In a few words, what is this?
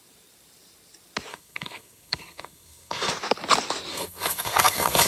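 handling noise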